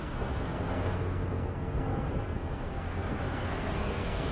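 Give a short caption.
Airport apron noise: a loud, steady rumble of aircraft and ground vehicles.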